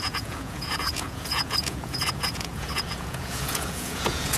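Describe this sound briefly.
Rubber shifter boot being rocked back and forth and worked up the gear stick by hand: scattered clicks, scrapes and short high squeaks of greased rubber on metal.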